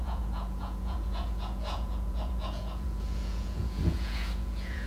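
A woman panting in quick, short breaths, about four to five a second, then easing off. A soft thump about four seconds in.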